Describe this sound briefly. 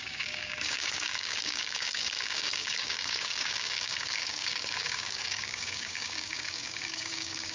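Fish frying in hot oil in a wok.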